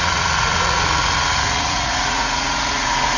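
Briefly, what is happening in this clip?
Air compressor running steadily with a constant hum as it fills its tank.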